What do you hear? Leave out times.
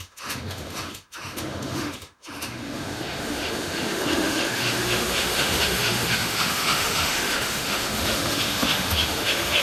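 Postwar American Flyer S-gauge steam locomotives running on tinplate track, their electric motors and wheels giving a steady mechanical running noise with a fine rapid rhythm.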